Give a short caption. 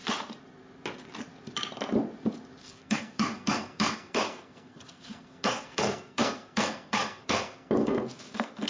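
Hammer striking a chisel driven under parquet wood floor tiles to break them up and pry them loose.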